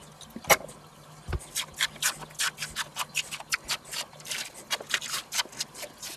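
Thin sausage casing crackling and tearing in quick irregular bursts as it is peeled off a ring sausage by hand. A sharp click comes a little under a second in, and a dull knock about one and a half seconds in.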